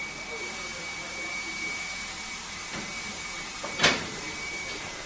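Stanier 8F 2-8-0 steam locomotive No. 48305 standing with steam hissing steadily, over a faint high whine that fades out near the end. A single sharp knock about four seconds in is the loudest sound.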